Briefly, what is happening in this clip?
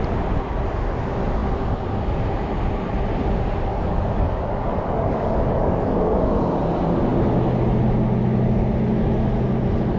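Wind buffeting the microphone of a camera riding on a moving bicycle, a steady rushing rumble.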